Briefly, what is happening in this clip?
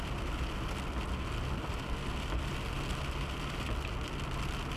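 Steady engine and road noise of a car driving at speed on a highway.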